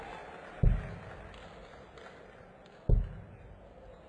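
Two steel-tip darts striking a Unicorn Eclipse Pro bristle dartboard, each landing as a sharp thud about two and a quarter seconds apart, picked up close by the board microphone.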